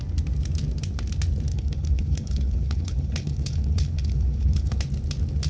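Fire burning: a steady low rumble with frequent sharp, irregular crackles and pops.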